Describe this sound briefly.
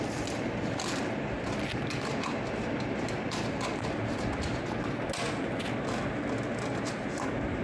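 Pomeranian puppy chewing and gnawing a plastic bottle: irregular clicks and crackles of teeth on plastic, over a steady background hiss.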